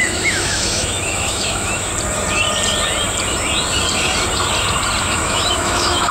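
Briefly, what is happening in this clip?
Many small birds chirping over a faint, steady outdoor background.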